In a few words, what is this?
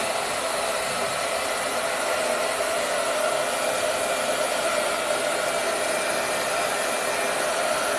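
hair dryer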